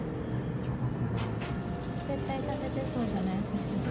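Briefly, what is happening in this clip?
Steady low hum of indoor background noise with indistinct voices murmuring under it.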